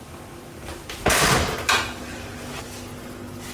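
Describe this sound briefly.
Stainless steel roasting pan being set onto an oven's wire rack and pushed in.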